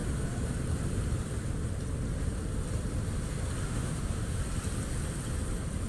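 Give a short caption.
Steady low rumble of a ro-ro ferry's engines and propeller churn as it manoeuvres in to berth at the ramp, with wind buffeting the microphone.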